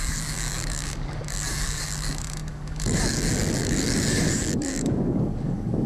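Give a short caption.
A fishing reel being cranked in spells to bring a hooked king mackerel to the boat: a gear whirr that stops and starts several times, over a low steady rumble.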